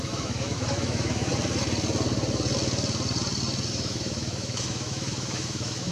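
A motor vehicle engine running steadily, its low rapid pulsing rising a little toward the middle and then easing off.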